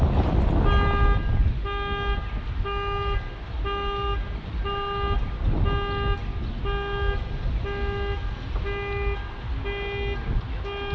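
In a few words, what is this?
alarm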